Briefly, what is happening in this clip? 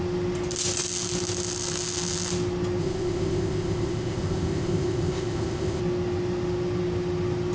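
MIG welder tack-welding steel pieces together.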